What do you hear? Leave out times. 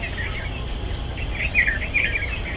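Birds chattering in quick, scattered chirps over a steady low rumble, with a thin, steady high tone behind them.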